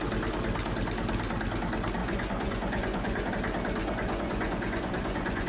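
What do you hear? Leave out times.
Old engine running steadily at idle, an even, unchanging beat.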